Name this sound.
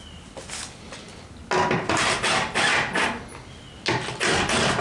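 hammer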